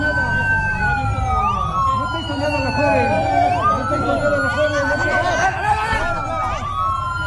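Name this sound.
siren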